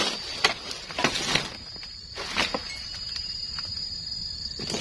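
Blows of a dodos chisel blade cutting through oil palm frond bases: a cluster of sharp chops in the first three seconds and another near the end, with a cut frond falling through the leaves at the start. A steady high insect drone runs underneath.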